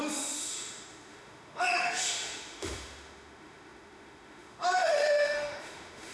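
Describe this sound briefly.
A karateka's short, forceful voiced exhalations, one with each technique, about seven of them.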